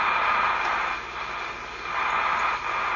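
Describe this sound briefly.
RCA A25 vacuum-tube shortwave radio hissing with static from its speaker on a newly selected band.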